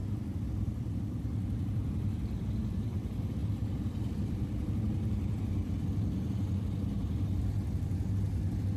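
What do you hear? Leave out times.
ATV engine running at a steady speed, a low, even drone.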